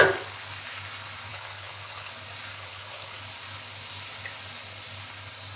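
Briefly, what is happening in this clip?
A wheat-flour pakwan flatbread deep-frying in hot oil in a pan, with a steady sizzle as a wooden spatula moves it about.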